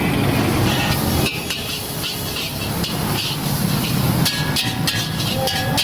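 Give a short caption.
Metal spatula clanging and scraping against a large wok as noodles are stir-fried, over the steady sizzle of the food on a gas burner.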